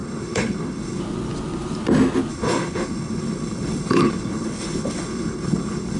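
A silicone spatula scraping thick cheesecake batter out of a bowl and knocking against the bowl and the rim of an aluminium cake pan: three short sharp knocks and a lighter one spread over about four seconds, over a faint steady hum.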